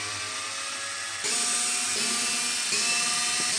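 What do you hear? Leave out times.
DeWalt cordless drill backing screws out of a wooden cabinet board. First come scattered clicks and short bursts of the drill with screws being handled.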